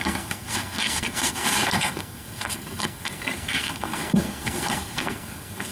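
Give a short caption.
A kitten scrambling and pawing inside a cardboard box: irregular scratches and taps on the cardboard, with a few louder knocks.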